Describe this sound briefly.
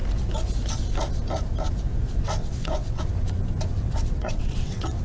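Marker pen drawing short dashes on paper.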